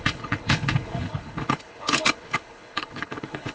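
Light, irregular clicks and taps of a small Phillips screwdriver working screws at a laptop's display hinge, with a quick cluster of clicks about two seconds in.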